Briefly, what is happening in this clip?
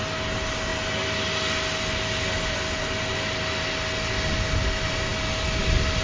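D3-class steam locomotive standing in steam.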